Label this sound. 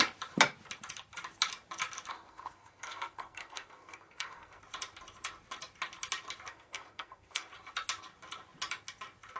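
handling noise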